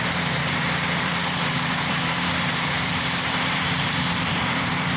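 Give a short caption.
Claas forage harvester running under load while chopping maize: a steady engine drone over the rushing noise of crop passing through the chopper, with a tractor pulling the trailer running alongside.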